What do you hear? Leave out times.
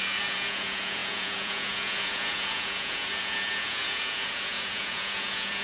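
Sawmill debarker liner, a small electric-motor-driven circular blade, cutting a groove through a log's bark ahead of the band saw: a steady rasping cut over a low motor hum. The scored line clears the bark from the band saw's path.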